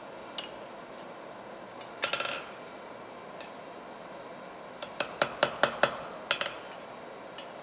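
Blacksmith's hammer striking hot iron on a steel anvil: a short clatter about two seconds in, then a quick run of about six ringing blows around five seconds in and one more just after.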